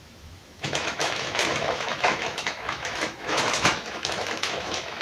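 Crinkling and rustling of plastic packaging being handled, a dense crackle that starts about half a second in and goes on steadily.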